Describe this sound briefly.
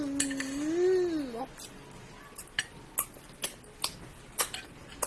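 A spoon clinking and scraping in a ceramic bowl, with scattered light clicks.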